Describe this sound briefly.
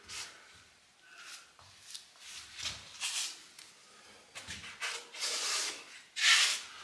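A rubber grout float swept and scraped across ceramic wall tiles, pressing grout into the joints, in a series of irregular rubbing strokes.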